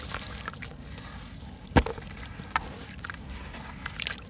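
Soft sand-cement chunks crumbling in the hands and falling into a basin of water: scattered crunches, trickles and small splashes, with one sharp knock about two seconds in.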